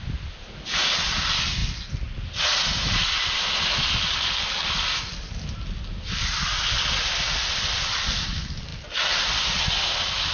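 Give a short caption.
Beef steaks sizzling in hot oil in a large tacho pan.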